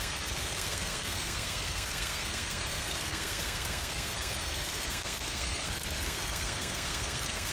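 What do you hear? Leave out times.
Summer rain falling steadily, an even hiss of rain with no breaks.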